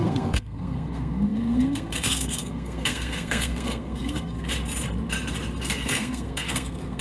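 A pickup door slams shut once, then metal gutter sections clank and scrape in an irregular run as they are pulled out of the truck bed and dumped, heard muffled from inside the cab over a steady low hum.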